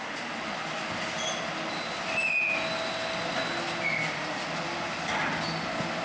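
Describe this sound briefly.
Volvo side-loader garbage truck at work: its engine running, the hydraulic lift arm raising and tipping wheelie bins, with sharp knocks and bangs as each bin is shaken out and set back down.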